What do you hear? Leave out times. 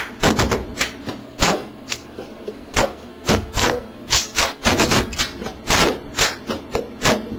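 Paper cups knocked and slapped on a tabletop, mixed with hand claps in the cup-game rhythm.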